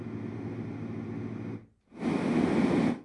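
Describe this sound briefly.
LectroFan white noise machine playing a steady, deep hiss, strongest in the low end.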